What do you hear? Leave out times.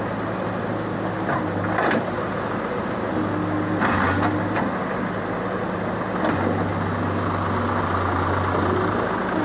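Backhoe loader's diesel engine running steadily, with clatters and knocks of rock as the bucket digs and dumps stone into a tractor trolley.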